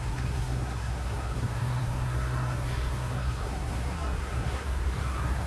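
A steady low hum, with a faint short high-pitched tone coming and going several times over it.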